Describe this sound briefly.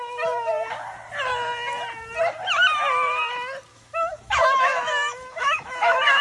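A pack of beagle hounds baying on a swamp rabbit's trail.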